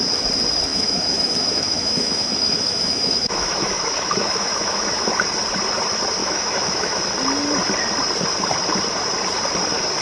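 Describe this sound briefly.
Forest stream running, a steady rush of flowing water.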